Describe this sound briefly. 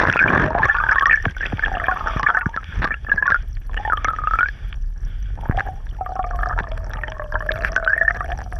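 Creek water gurgling and dripping, with scattered sharp knocks.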